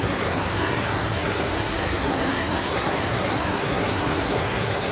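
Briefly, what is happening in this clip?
Loud, steady rush of a powerful waterfall, the water coming down with great force.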